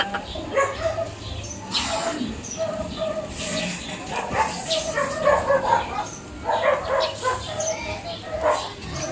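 Repeated short animal calls with brief gaps between them.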